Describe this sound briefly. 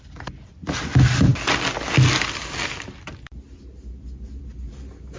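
Bread packages being handled on a table.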